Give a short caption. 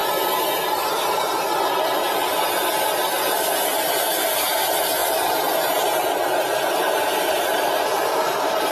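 High-pressure sewer jetter running, a steady loud rushing noise throughout.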